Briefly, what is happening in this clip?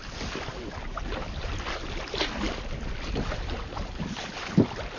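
A small, low-powered outboard motor runs steadily on a small fishing boat.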